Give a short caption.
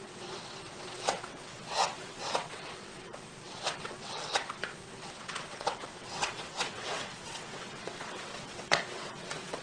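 A Yakut knife slicing shavings from a green birch cup handle.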